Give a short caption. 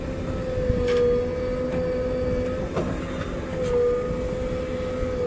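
JCB 3DX backhoe loader running under load while its backhoe digs: the engine and hydraulics give a steady whine that sags briefly in pitch several times as the arm takes load, with a few sharp knocks from the bucket and linkage.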